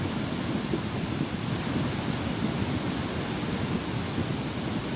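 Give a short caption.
Cold lahar flood from Semeru, a fast torrent of muddy water carrying sand and stones, rushing steadily and loudly.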